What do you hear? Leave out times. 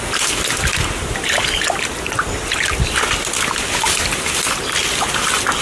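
Hands groping through wet mud and shallow muddy water while feeling for fish, with irregular squelches, sloshes and small splashes.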